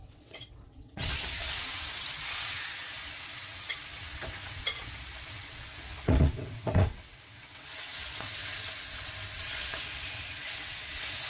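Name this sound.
frying food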